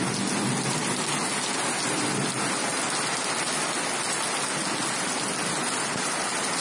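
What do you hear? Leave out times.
Steady rain falling on garden foliage and ground.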